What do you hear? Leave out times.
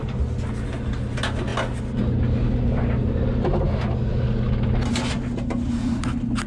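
Irregular knocks, clicks and scrapes of a new bathroom exhaust fan and its parts being handled, over a steady low hum.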